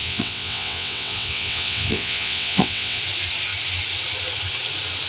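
Chicken and green chillies sizzling steadily in a metal pan, with three light knocks of a slotted spatula against the pan.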